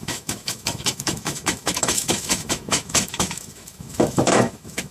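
Small twig fire crackling in a metal hobo stove, with rapid, irregular pops and snaps; a louder crunching clatter comes about four and a half seconds in.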